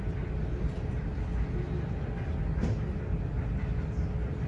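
Steady low rumble with a faint constant hum: background noise of an airport terminal beside a parked jet airliner. A single faint click comes about three seconds in.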